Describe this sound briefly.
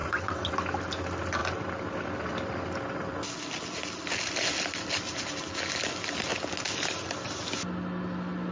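Heavy cream pouring from a carton into a ceramic bowl.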